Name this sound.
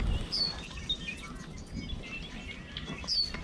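bird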